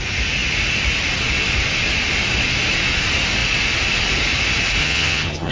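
A long, steady exhale blown through a loosely closed fist held to the lips: a faint, even hiss of air that stops about five and a half seconds in. It is a controlled breath out against light resistance, as in a breath-support exercise for singing.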